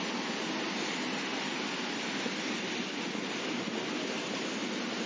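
Steady, even rushing of moving air at a set of glass entrance doors, with no break or change in level.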